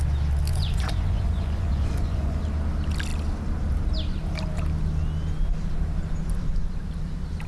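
Shallow water sloshing around a large fish held in a landing net, over a steady low rumble. A few short high chirps come through, and the sloshing grows louder and more uneven about five and a half seconds in.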